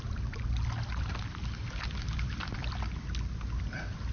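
Low, steady rumble of wind buffeting the microphone, with a few scattered light ticks.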